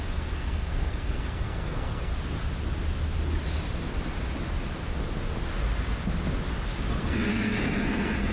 essen, hohe domkirche, inside church
inside the church hall. Some steps and silent whispers of the visitors, a door in the overall silence of the place.
Projekt - Stadtklang//: Hörorte - topographic field recordings and social ambiences
Kulturpfad Essen - topographic field recordings and social ambiences
Essen, Germany, 31 May 2011